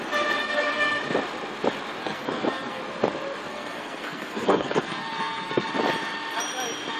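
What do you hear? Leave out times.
Busy city street traffic heard from a moving vehicle.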